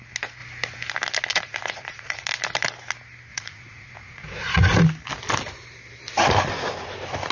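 Plastic bait-packaging bag crinkling and rustling as it is handled: a run of quick crackles, then longer rustles with a dull bump about four and a half seconds in and again near the end.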